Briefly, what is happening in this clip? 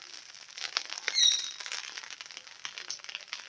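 Light rain falling on a rooftop garden: a faint, even hiss of fine crackling drops.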